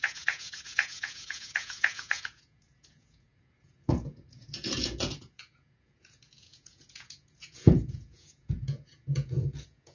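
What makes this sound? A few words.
sandpaper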